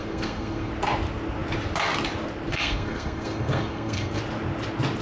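Light clicks and taps of balsa wood wing parts being handled and pressed into place by hand, four or so sharp ticks with the loudest about two seconds in, over a faint steady hum.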